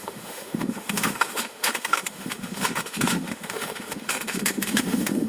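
Aluminium tubes of a folding frame kayak clinking and rattling against each other as they are pulled from their carry bag and set down on gravel. Many sharp clicks sound over a steady low rumble.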